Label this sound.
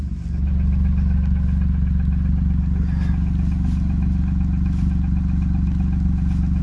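engine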